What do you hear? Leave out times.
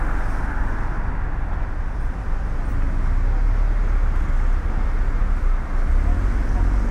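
Road traffic on a wet street.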